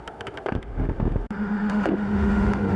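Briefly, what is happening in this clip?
A low steady rumble.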